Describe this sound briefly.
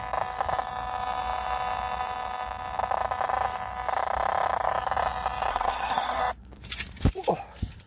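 Analog TV set's speaker playing the audio of a weak, distant broadcast: a steady buzz with hiss.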